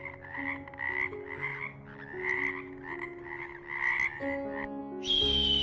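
A toad calling: a quick series of croaks, about two or three a second, that stops shortly before the end. Just after it stops, a loud high tone that slowly falls in pitch starts.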